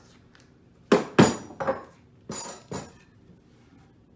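Hammer knocking on the wooden parts of a dry-fitted mortise-and-tenon joint: five sharp knocks between about one and three seconds in, the first two loudest.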